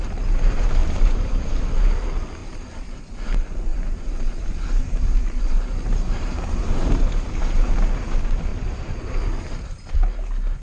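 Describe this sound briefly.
Wind rushing over the microphone of a mountain bike's onboard camera on a fast descent, together with tyre noise on the dirt and gravel trail.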